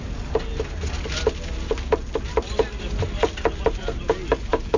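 Cleavers chopping grilled kokoreç (lamb intestines) with tomatoes and peppers on a wooden board. The strikes come in a quick rhythm of about four a second, starting about half a second in, and each knock has a short metallic ring.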